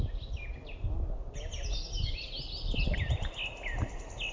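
Birds chirping: repeated short falling calls, joined about one and a half seconds in by a fast, high trill, over a low uneven rumble of water and handling noise on the camera.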